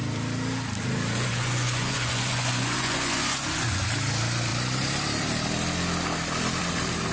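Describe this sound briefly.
Quad bike (ATV) engines running and revving as the quads churn through deep mud, the engine note rising and falling with the throttle.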